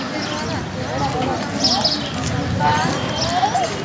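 Outdoor street ambience with distant voices calling, their pitch rising and falling, over a steady background hum.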